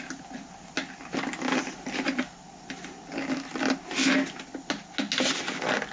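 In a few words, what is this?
sheet metal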